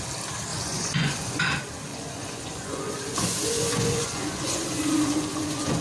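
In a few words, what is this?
frying food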